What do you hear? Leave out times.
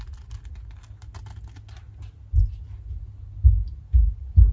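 Quail egg cutter snipping the top off a quail egg's shell: a few sharp clicks and two short scraping snips.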